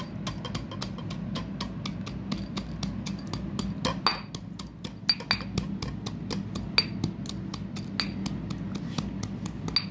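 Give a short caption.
Slate pencil pieces being crushed and ground with a pestle in a stone mortar: a steady, rapid crunching and grinding, with sharper clinks now and then as the pestle strikes.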